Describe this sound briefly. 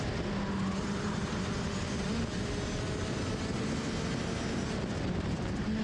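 Rotax DD2 racing kart's 125 cc two-stroke engine running hard at race speed, heard onboard, its pitch repeatedly climbing and dropping as the driver accelerates and lifts through the corners.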